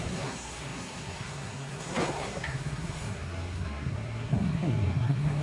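Low rumble of a motor vehicle running, growing louder in the last couple of seconds, with a sharp clank about two seconds in.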